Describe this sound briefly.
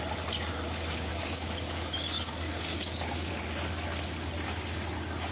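Small birds chirping faintly now and then over quiet outdoor background noise, with scattered soft clicks.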